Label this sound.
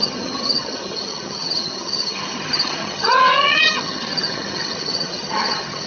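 cat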